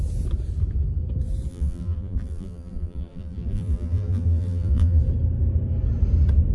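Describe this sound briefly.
Steady low rumble of a car's engine and tyres heard from inside the cabin while driving.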